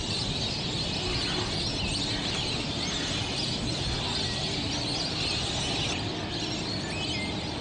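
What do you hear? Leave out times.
Outdoor ambience of many birds calling and chirping over a steady background hiss and low rumble.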